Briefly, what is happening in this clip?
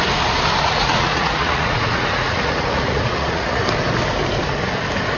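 Several Hornby OO gauge model trains running round the layout.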